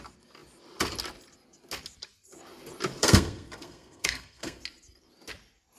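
Drawers of a Mac Tools MB1084DT Tech Series tool chest sliding open and shut on roller-bearing slides, with a series of knocks as they reach their stops; the loudest comes about three seconds in.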